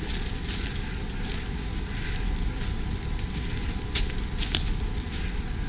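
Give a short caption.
Footsteps through forest leaf litter.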